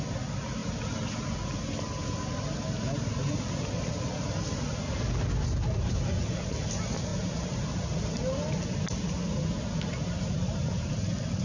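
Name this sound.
ambient noise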